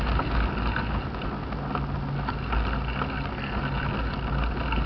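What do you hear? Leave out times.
Mountain bike rolling along a paved lane, heard from an onboard camera: a steady low rumbling rush of wind and rolling noise.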